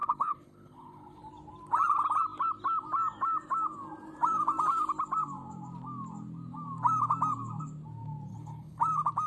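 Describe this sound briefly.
Zebra dove (perkutut) calling.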